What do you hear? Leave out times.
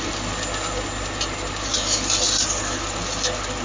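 Sliced onion frying in oil in a wok, a steady sizzle.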